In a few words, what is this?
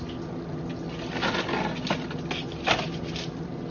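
tongs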